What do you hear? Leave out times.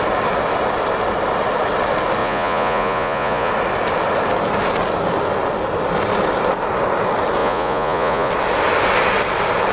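Handheld gas torch flame hissing steadily as it is held against the armoured skin of a large sucker fish, swelling and easing a little as the flame is moved.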